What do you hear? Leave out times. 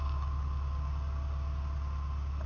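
Fire engine's diesel running steadily, a heavy low rumble with a faint whine above it, and a few light knocks of gear near the camera.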